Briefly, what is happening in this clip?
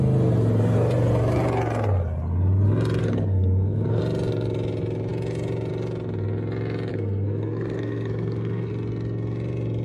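Off-road 4x4's engine revving hard under load, its pitch dipping briefly several times as the revs drop and pick up again.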